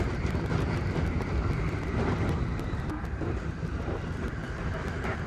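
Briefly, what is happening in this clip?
Electric commuter train running, heard from the driver's cab: a steady low rumble with many rapid wheel clacks over it and a thin steady whine.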